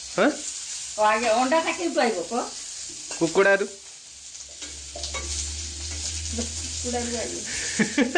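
Oil sizzling steadily in a kadai as food fries and is stirred. A voice breaks in briefly a few times in the first half, and a low steady hum joins about five seconds in.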